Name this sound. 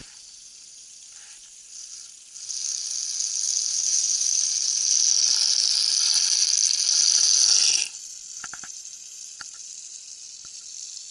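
running water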